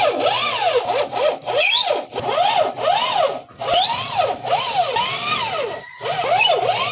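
Corded electric drill working the screws of a wooden speaker cabinet's front panel. Its motor whine rises and falls in quick trigger pulses, about two a second, with a few brief pauses between screws.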